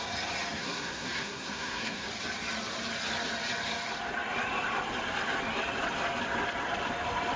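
Steam locomotive hauling a rake of passenger coaches past: a steady rush of steam hiss and train running noise, with no distinct pauses.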